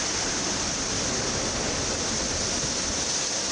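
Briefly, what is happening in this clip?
Sea surf washing up over a sand beach and around rocks.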